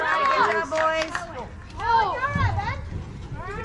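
Young players and spectators cheering and whooping in many overlapping high yells, celebrating the out that ends the half-inning.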